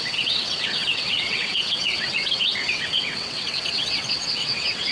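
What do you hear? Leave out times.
Summer meadow ambience: a steady high insect trill with many small birds chirping over it.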